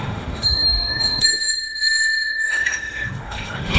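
Bicycle bell ringing, struck several times in quick succession from about half a second in until near three seconds, over wind and road noise that drops away while it rings.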